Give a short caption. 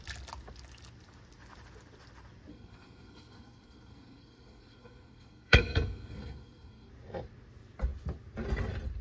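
Cookware being handled while food is served: a few sharp clanks.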